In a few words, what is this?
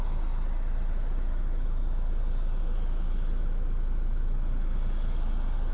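road traffic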